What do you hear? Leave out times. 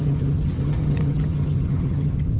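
Car driving along a country road, heard from inside the cabin: a steady low rumble of engine and road noise.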